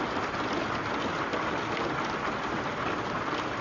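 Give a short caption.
Rain ambience: steady, faint rain falling, an even hiss with the odd sharper drop tick.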